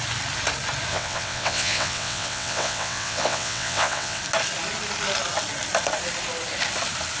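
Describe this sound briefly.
Mushrooms and corn frying in oil in a steel pot, sizzling over a low steady hum.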